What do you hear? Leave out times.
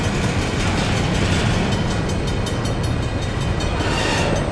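Freight cars, covered hoppers, rolling past over the rails with a steady rumble and clatter.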